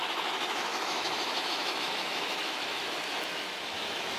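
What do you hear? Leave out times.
Model steam locomotives running on a model railway layout: a steady whirring and rattling of small electric motors and metal wheels on the track.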